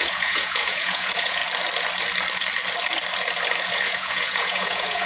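Water from a small tiered cement tabletop fountain trickling and splashing steadily from the upper bowl into the pebble-filled basin, with a faint steady hum underneath.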